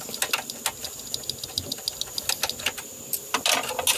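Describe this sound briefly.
Irregular small metallic clicks and taps of a hand screwdriver backing out the screws of a headlight retaining ring, with the loose metal ring and screws clinking.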